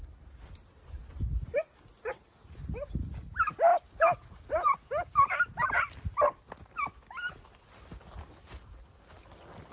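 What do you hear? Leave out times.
Segugio Italiano hounds giving tongue while working a scent through scrub.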